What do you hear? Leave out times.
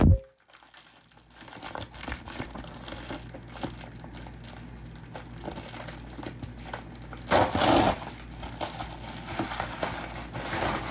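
Amazon Prime mailer crinkling and rustling as it is handled and opened.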